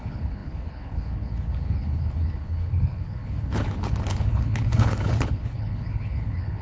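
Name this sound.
plastic bag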